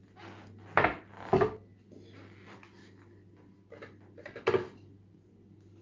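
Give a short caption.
A grooved MDF board being handled on a tabletop: a few sharp wooden knocks and scrapes.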